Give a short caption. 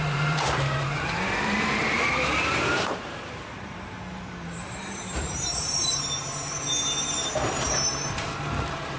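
Scorpion automated side-loader garbage truck working.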